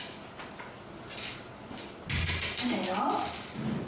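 A door or gate being unlatched and opened: a sudden metallic rattle and clatter about halfway through.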